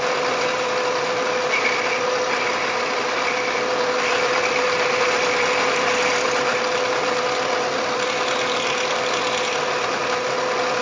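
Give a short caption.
Milling machine running a 3/8-inch end mill through a cast aluminium vise jaw on a finishing pass, a steady whine over the noise of the cut.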